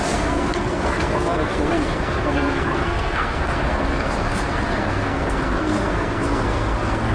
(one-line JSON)
{"title": "Nea Fokea, Chalkidiki, Greece - wharf", "date": "2014-08-05 20:39:00", "description": "Wharf (Nea Fokea Chalkidiki)", "latitude": "40.13", "longitude": "23.40", "altitude": "4", "timezone": "Europe/Athens"}